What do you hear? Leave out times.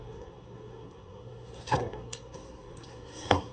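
Close-miked eating sounds from someone eating fried food with her fingers: a few short, sharp crunches and clicks.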